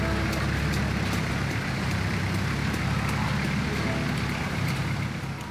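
Steady low rumble of outdoor background noise with scattered faint clicks, fading out near the end.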